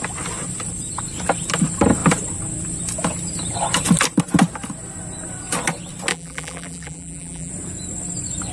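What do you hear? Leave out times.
Fishing gill net being hauled by hand into a small boat: water splashing and dripping off the net, with irregular knocks and clatters against the boat's hull.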